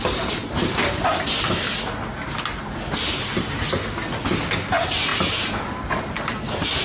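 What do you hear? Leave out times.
Bag-on-valve aerosol filling machine running its cycle.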